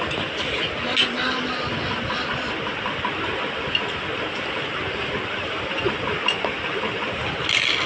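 Plates and forks clinking as people eat, with two sharp clinks about half a second in and near the end, over a steady background hum.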